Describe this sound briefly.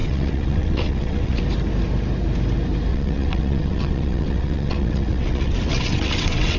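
Steady low hum of a car idling, heard inside the cabin.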